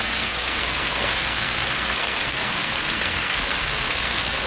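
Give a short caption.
Steady hiss and patter of pool water splashing and lapping close to the microphone at the pool's edge.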